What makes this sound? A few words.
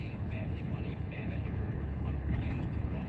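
road noise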